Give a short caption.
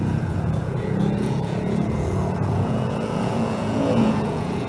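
Road traffic.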